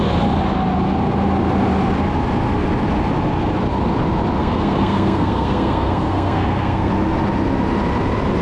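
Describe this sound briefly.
Electric racing kart's motor whining under way, its pitch dropping and climbing back several times as the kart slows and accelerates, over steady tyre and running noise.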